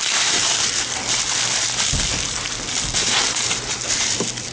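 Bubble wrap and plastic bags crinkling and rustling as they are handled, a continuous crackly rustle with a soft knock about two seconds in.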